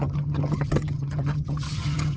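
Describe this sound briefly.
Dolphins surfacing and blowing: short breathy puffs.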